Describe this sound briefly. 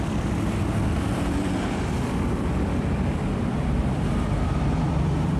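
Diesel engine of a tractor-trailer hauling an ISO tank container, running steadily under load as the truck pulls away, mixed with passing road traffic.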